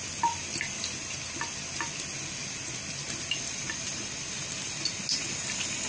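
A thin stream of tap water running faintly into a bathroom sink, with a scattering of soft, irregular ticks.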